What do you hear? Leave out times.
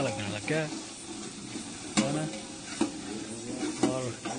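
A ladle stirring pumpkin curry in a large aluminium pot on a gas stove, over a steady sizzle, with a few sharp clinks of the ladle against the pot.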